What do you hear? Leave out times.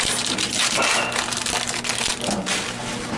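Topps Finest football card packs being torn open, their wrappers crinkling in irregular bursts, with sharp clicks as the cards are handled.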